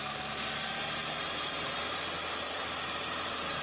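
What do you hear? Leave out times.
Kubota M6040SU tractor's four-cylinder diesel engine running under working load, its pitch slowly rising and falling as the load changes.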